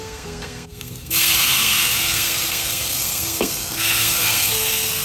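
Food hitting hot oil in a pan and sizzling loudly, starting suddenly about a second in and carrying on steadily, with a single clink of a utensil near the middle.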